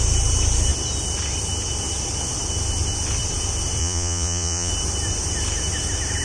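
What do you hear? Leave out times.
Motorcycle engine idling with a steady low rumble, under a steady high-pitched hiss.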